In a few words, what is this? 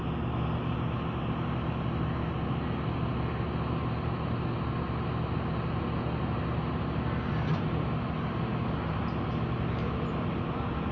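diesel engine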